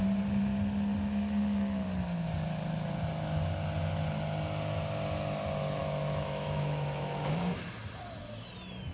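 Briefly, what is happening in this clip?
Diesel pickup truck pulling a weight-transfer sled at full throttle: the engine runs flat out under a high turbo whistle.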